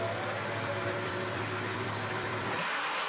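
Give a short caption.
Drag-racing Chevy S-10 Blazer engine running steadily at the starting line.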